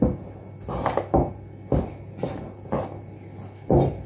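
Dough being worked by hand in a stainless steel mixing bowl: a series of short, dull knocks, about two a second, with the loudest one near the end.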